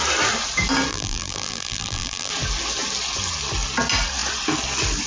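Eggs and drumstick pieces sizzling in oily masala in a pan while being gently stirred, with a couple of sharp knocks of the utensil on the pan about a second in and about four seconds in.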